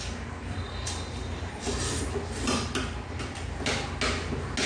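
Fork and spoon clinking and scraping against a plate of noodles, in several short, irregular clicks.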